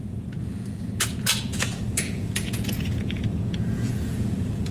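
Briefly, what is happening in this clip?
Rifle shots.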